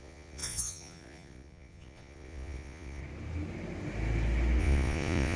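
A spanner clinks sharply against metal about a second in while the injector nozzle is being unscrewed from a single-cylinder diesel engine. A low rumble then builds over the last two seconds.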